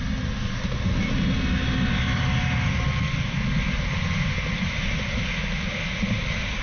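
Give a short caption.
TGV PSE high-speed train sound of a pass at speed.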